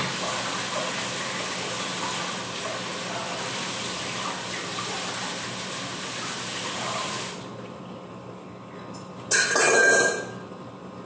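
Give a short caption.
Tap water running into a stainless steel mixing bowl as it is rinsed at the sink, with a few knocks of the bowl against the sink.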